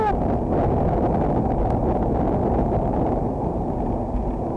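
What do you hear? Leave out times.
Car driving, its road and engine noise picked up loud and distorted by a cheap dashcam microphone.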